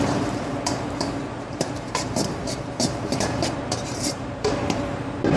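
Metal tongs clicking and scraping lightly against a stainless steel mixing bowl while tossing dressed kale and spinach leaves. The faint taps come irregularly, with a slightly louder knock near the end.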